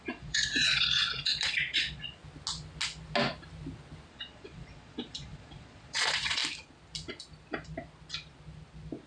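Close-up eating sounds: a fork clinking and scraping in a glass bowl, with soft chewing and mouth clicks. Two short louder scrapes come about half a second in and again around five and a half seconds in.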